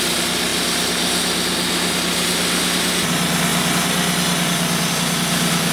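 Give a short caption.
Wood-Mizer LT35 portable bandsaw mill running steadily, its band blade cutting through a white oak log.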